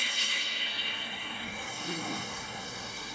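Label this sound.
baler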